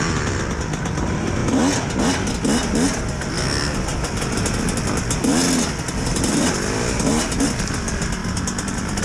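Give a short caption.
Kawasaki dirt bike engine revving up and down as it is ridden over a rough trail, its pitch rising and falling with the throttle and gear changes, over a heavy low rumble.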